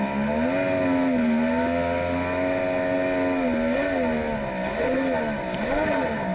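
Polaris SL 900 personal watercraft's two-stroke engine running at speed. Its pitch rises about half a second in, wavers up and down several times over the last few seconds, and drops near the end.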